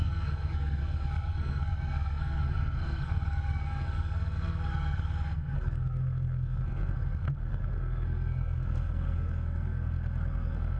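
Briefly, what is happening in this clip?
A motor vehicle running steadily, a loud low rumble with a hum over it.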